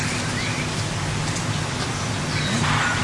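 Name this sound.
crow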